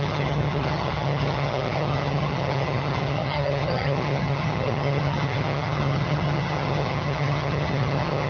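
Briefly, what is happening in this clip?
Steady running noise of an Indian Railways passenger train heard from inside the coach, loud and continuous through the open barred windows.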